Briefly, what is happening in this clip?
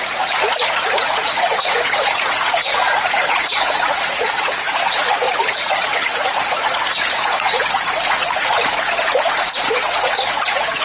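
Food sizzling in a hot pan: a steady hiss with frequent small irregular pops.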